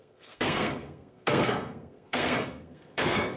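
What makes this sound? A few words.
hammer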